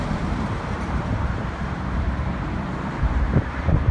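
Road traffic running alongside: a steady rumble of cars and trucks passing on the adjacent road. Two short low thumps come about three and a half seconds in.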